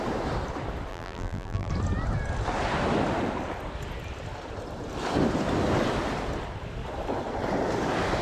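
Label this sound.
waves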